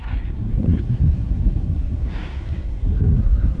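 Low, irregular rumble of wind buffeting the camera microphone, mixed with handling noise as the camera is turned around. A faint steady tone comes in briefly near the end.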